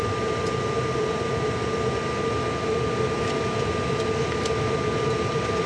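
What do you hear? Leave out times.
Steady air-conditioning hum in the cabin of a Bombardier CRJ700 regional jet parked with its engines not yet started, with a thin steady whine over it and a few faint clicks.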